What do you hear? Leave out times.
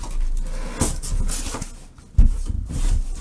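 Cardboard shipping case being opened by hand.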